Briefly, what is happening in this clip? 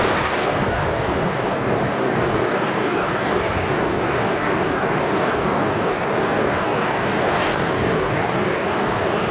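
Small sea waves washing up and running back over wet sand at the shoreline in a steady rushing wash, with a few brief sharp ticks from the water.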